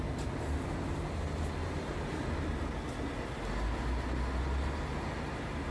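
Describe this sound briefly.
Steady low rumble of an idling diesel truck engine, with uneven gusts of wind on the microphone.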